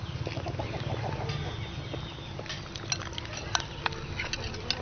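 A ladle working in a large aluminium pot of fish soup, then a few sharp clinks and splashes as pieces of fish are tipped in from a ceramic bowl, over a steady low rumble.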